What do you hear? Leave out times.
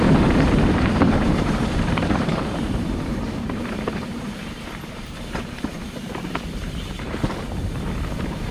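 Mountain bike riding a rough dirt and rock trail: wind rushing over the microphone with tyres rolling and the bike rattling and clattering over bumps.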